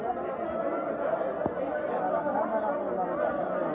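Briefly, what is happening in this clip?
Many people talking at once in a large chamber, a steady hubbub of overlapping voices.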